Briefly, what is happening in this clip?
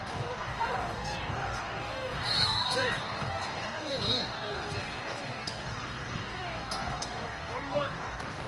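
Basketball game sounds on a hardwood court in a large gym: a ball bouncing with many short knocks, over a constant background of player and spectator voices, with a few brief high tones now and then.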